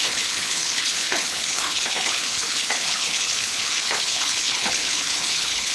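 Food sizzling steadily in a hot frying pan, with scattered pops and crackles.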